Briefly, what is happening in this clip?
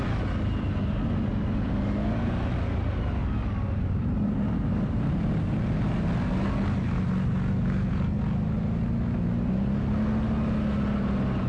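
CFMoto X8 ATV's V-twin engine running under way at low trail speed.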